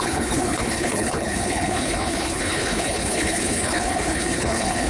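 Stir-frying on a street-stall gas wok burner: a steady rushing noise of the burner and frying, with a few sharp metal clinks of the spatula against the wok in the first second and a half.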